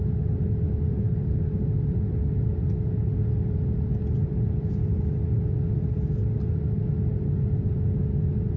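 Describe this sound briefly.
Boeing 787-8 cabin noise heard at a window seat over the wing during the climb: a steady roar of engines and airflow with a constant hum running through it.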